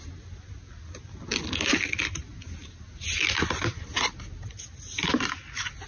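Tarot cards being handled: about four short scraping swishes as cards are slid off the deck and laid down, the sharpest about one and a half seconds in.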